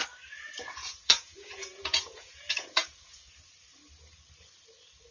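Metal ladle knocking and scraping against an aluminium pressure cooker as chopped tomatoes are stirred into frying onions and spices, over a soft sizzle of oil. The knocks stop about two and a half seconds in, leaving the quiet sizzle.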